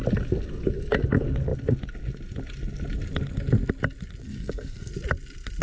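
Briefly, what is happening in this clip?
Water sloshing and gurgling, with many scattered sharp clicks and knocks.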